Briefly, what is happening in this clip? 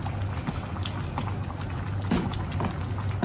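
Crab and prawn stew in coconut cream bubbling in a pan over a gas burner while a wooden spatula stirs it, over a steady low hum.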